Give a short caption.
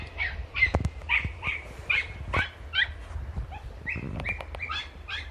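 Podenco hound puppies yelping in fast runs of sharp, high-pitched yelps, broken by short pauses: hunting dogs giving tongue as they work a scent in brambles.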